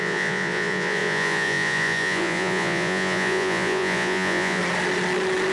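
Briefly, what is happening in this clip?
Dirt modified race car engine under racing load, heard from inside the cockpit: loud and continuous, its pitch climbing and falling several times as the driver gets on and off the throttle.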